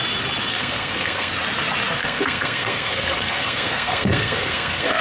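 Thin masala gravy simmering in a metal kadai with a steady bubbling hiss. A few light clicks of the metal spatula against the pan come near the middle, a sharper knock about four seconds in, and a short spluttering hiss just after it.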